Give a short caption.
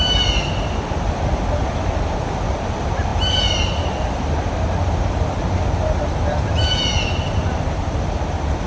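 A bird calling over and over.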